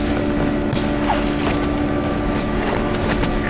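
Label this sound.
buckle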